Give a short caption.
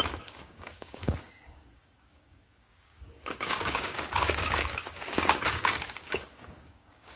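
Plastic shopping bags crinkling and rustling as they are handled.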